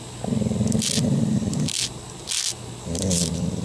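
A dog growling low at a cicada in two stretches, the second shorter, with short sharp hissing bursts in between as it noses at the bug.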